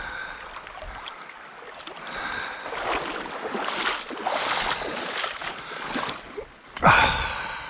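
Shallow river water running and splashing, rising and falling in level, with a brief louder burst near the end.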